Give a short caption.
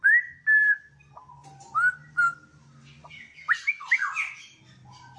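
Straw-headed bulbul (cucak rowo) singing: loud runs of short whistled notes that rise and fall, with brief pauses between phrases.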